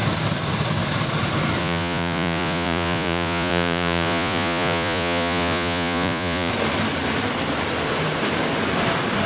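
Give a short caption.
Plastic-flake colour sorting machine running: a loud, steady rushing hiss of flakes pouring through the feeder and chutes, with machine noise beneath.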